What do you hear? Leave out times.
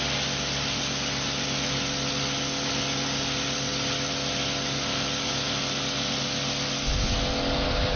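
Kärcher K7 Full Control pressure washer running steadily: the motor-driven pump hums under the hiss of the high-pressure water jet blasting grime off patio paving slabs.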